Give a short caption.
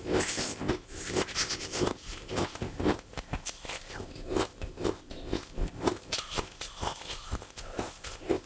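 Close-miked crunching and crackling of crumbly frozen food being bitten and chewed: dense, crisp crunches that go on without a break.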